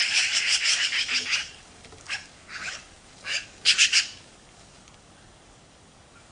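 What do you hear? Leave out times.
Black-billed magpies chattering.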